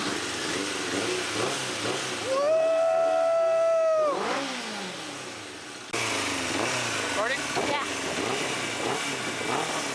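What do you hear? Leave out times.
1992 Suzuki Katana 600's inline-four engine running after years off the road with rebuilt carburettors.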